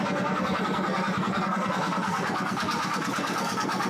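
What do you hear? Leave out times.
An engine idling with a steady, even pulse.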